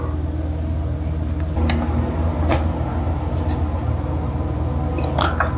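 Drinking cups and their vacuum lids being handled: a few light clicks and knocks, the sharpest about two and a half seconds in, over a steady low hum.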